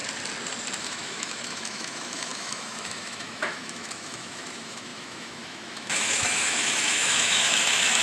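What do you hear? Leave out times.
N scale model trains running on the layout's track: a faint, steady rolling hiss from the small wheels and motors.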